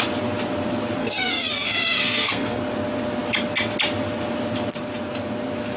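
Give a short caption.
Soft mouth clicks and lip smacks at an uneven pace.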